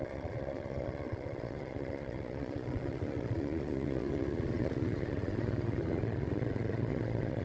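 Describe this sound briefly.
Steady street traffic noise dominated by motorbike engines and low rumble.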